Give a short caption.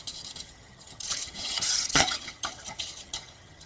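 Trials bike being hopped and pedalled onto sandstone blocks: irregular knocks and clacks of tyres, rims and frame landing on the rock, mixed with the clicking of the rear freewheel ratchet.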